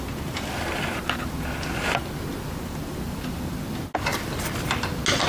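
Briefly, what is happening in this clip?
Light clicks and knocks of mounting-bracket parts being handled and fastened to square tubing.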